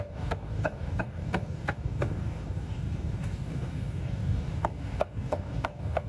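Cleaver chopping roast meat on a wooden chopping block: quick, even strokes about three a second, in two runs with a pause of a couple of seconds between them.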